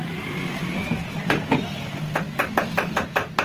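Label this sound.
hammer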